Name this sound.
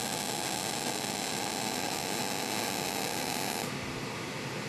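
welding arc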